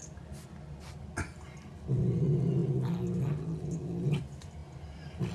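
Domestic cat growling low over a freshly caught mouse, a guarding growl over its prey, in two bouts: a long one from about one and a half seconds in and a shorter one near the end. Small clicks fall in the quieter gaps.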